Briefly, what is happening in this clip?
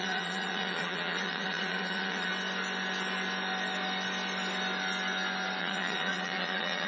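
4-axis CNC wood lathe running while its cutters shape a turning wooden spindle: a steady machine hum with several held tones over a haze of cutting noise.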